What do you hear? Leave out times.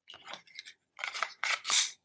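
Light clicks and knocks of a field-stripped Glock 44 pistol's polymer frame and steel barrel being handled and fitted together.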